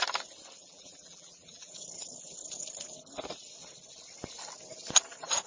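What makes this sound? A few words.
polishing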